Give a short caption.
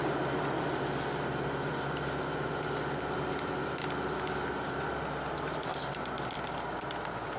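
Holden Rodeo 4WD ute driving along a sand beach, heard from inside the cab.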